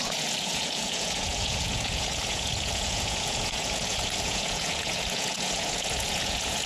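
Hamburger patties sizzling steadily in a cast-iron skillet, with small crackles and pops from the hot fat.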